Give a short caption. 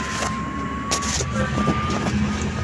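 Trolleybus in motion: its electric traction motor whines.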